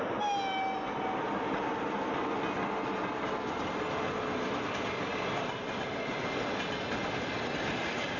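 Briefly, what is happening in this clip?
Long freight train behind a 2ES6 Sinara electric locomotive rolling past, its wagons' wheels rumbling and clattering over the rail joints.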